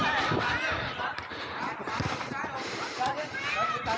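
Players' voices calling out across a small-sided football pitch, with one sharp kick of the ball about two seconds in and a few softer ball touches.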